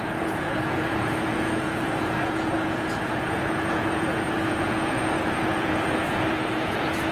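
Boeing 737 jet engines running at low power as the airliner taxis: a steady rushing noise with one constant droning tone through it.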